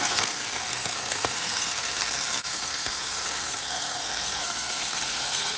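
Raw salted quail pieces starting to fry in a hot pan, sizzling with a steady hiss.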